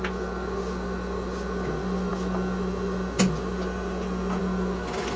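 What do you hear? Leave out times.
Sewing machine running steadily, stitching a pocket onto fabric.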